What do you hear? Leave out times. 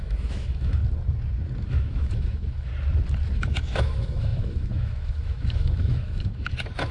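Heavy wind rumble on a bike-mounted camera's microphone as a cyclocross bike is ridden over bumpy grass, with scattered sharp clicks and knocks.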